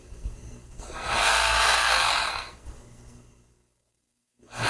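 Industrial four-thread overlock (serger) machine running in bursts as it edges a cotton pillowcase seam, its stitching sound swelling up over a steady low motor hum. The sound cuts out completely for under a second near the end, then another run starts.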